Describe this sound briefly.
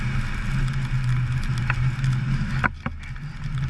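Car engine and road noise from a moving car: a steady low drone.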